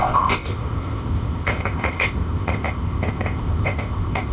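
A paintbrush tapping and clicking against a water jar and a plastic watercolor palette: a quick cluster of light clicks, then single clicks every half second or so.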